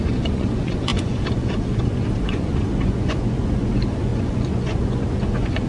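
Close-up chewing of a mouthful of Whopper burger: soft, irregular wet mouth clicks, over a steady low rumble inside the car.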